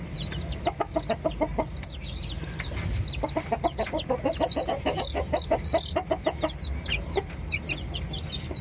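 Chicks peeping with many short high cheeps, while a chicken clucks in quick runs of low notes, three times about three seconds apart.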